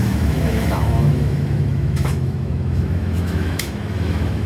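A steady low hum, with two sharp clicks a little over two seconds and nearly four seconds in.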